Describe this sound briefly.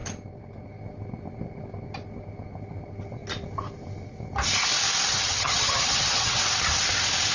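Prawns frying in hot oil in a non-stick pan.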